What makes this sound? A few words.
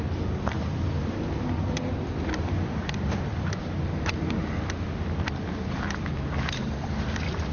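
motorboat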